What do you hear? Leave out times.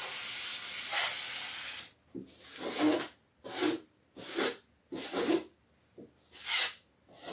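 A drywall knife scraping joint compound along plasterboard seams.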